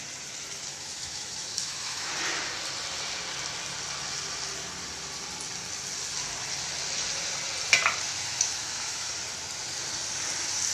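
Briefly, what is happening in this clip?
Snake gourd strips in gram-flour batter deep-frying in hot oil in a kadai.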